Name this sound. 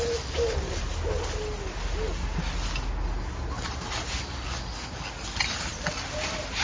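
pigeon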